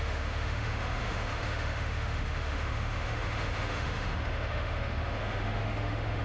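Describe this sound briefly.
John Deere 2840 tractor's six-cylinder diesel engine running steadily.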